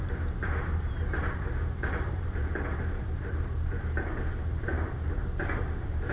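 Fishing reel being cranked, a gear whir repeating about every 0.7 seconds in a steady rhythm, over a steady low hum.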